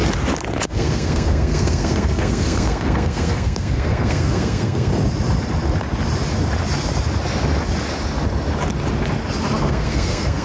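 Steady wind buffeting the microphone over the drone of a tour boat's engine and the rush of water as the boat runs.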